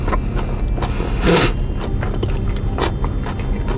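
A person chewing a mouthful of crunchy Cajun fried flounder sandwich with pickles, with small irregular crunches. There is one louder brief noise about one and a half seconds in.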